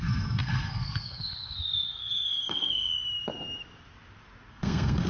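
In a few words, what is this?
fireworks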